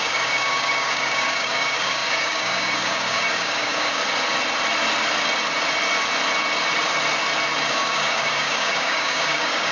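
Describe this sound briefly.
Circa-1948 Gorton 8-1/2D milling machine running under cut, its cutter milling the face of an aluminum casting. The result is a continuous machining noise with steady high-pitched tones over it.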